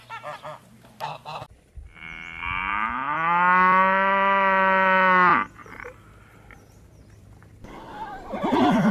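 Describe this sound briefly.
Domestic geese honking in a quick run of short calls.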